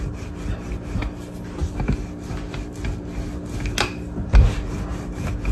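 Wooden rolling pin rolling dumpling dough out on a floured countertop: soft rubbing and scraping strokes, with a couple of sharp knocks of the pin on the counter about four and four and a half seconds in.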